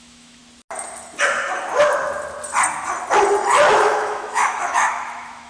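Dogs barking and yipping in loud, repeated bursts at more than one pitch, starting about half a second in after a faint steady hum and cutting off abruptly near the end.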